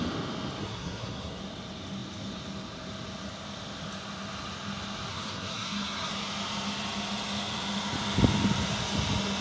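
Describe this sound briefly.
Thunder rolling in a thunderstorm, with a steady hiss of rain.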